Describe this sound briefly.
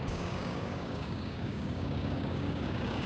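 Street traffic.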